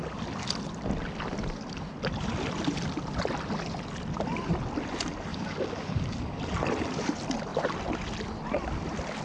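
Kayak paddle strokes in calm lake water: the blades dip in and drip, with irregular small splashes and trickles. There is a steady low rush of wind on the microphone underneath.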